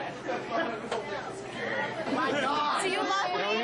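Several people talking over one another in overlapping chatter, getting louder and busier about halfway through.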